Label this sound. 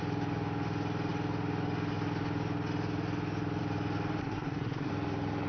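fire truck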